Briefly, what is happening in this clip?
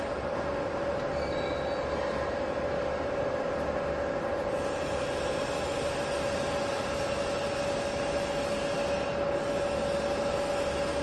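Gas nitriding furnace machinery running: a steady, loud whine that slowly rises in pitch, over a constant mechanical hiss.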